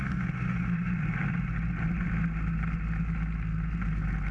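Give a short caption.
Snowmobile engine and track running steadily along a snow trail.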